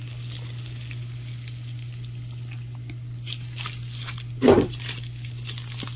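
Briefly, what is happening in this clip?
Matcha slime with sprinkles being stretched, squished and pulled apart by hand, giving faint soft tearing and crackling over a steady low hum.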